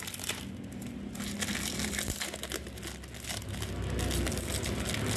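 Brown packing tape and paper wrapping crinkling and crackling as hands peel and crumple it off a plant pot.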